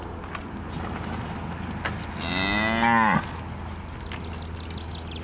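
A cow moos once, about halfway through: a single call of about a second that grows louder and drops in pitch as it ends.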